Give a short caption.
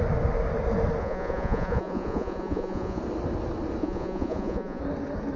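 Steady rushing and rumbling ride noise from a mountain bike in motion, wind and tyres on the trail.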